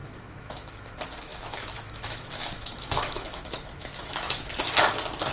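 Hands handling trading cards and their foil pack wrappers: a quick run of crinkles and card-against-card rustle. It is sparse at first, then gets busier and louder over the last few seconds.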